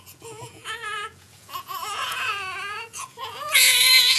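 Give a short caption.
Newborn baby crying in a run of short wails.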